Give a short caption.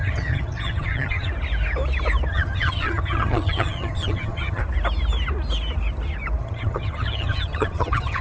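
A flock of young Shamo chickens calling: many short, overlapping chirps and clucks, with a steady low rumble underneath.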